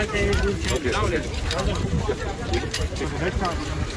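People talking indistinctly over a steady low outdoor rumble, with scattered light clicks.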